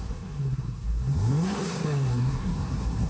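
BMW M30B35 straight-six on individual throttle bodies and a full exhaust, heard from inside the car, running at idle; about a second and a half in the revs rise briefly and fall back, then it settles to a steady idle.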